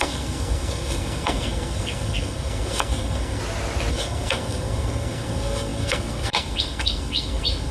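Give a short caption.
Kitchen knife slicing carrot and cucumber on a plastic cutting board: sharp knocks of the blade striking the board at irregular intervals.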